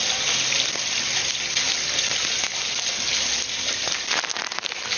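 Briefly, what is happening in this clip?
Steady rain falling on hard surfaces close by: an even hiss dotted with many separate drops ticking.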